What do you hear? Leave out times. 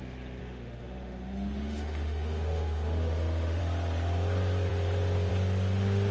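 Four-wheel-drive's engine revving hard under load up a muddy hill, its pitch rising and falling.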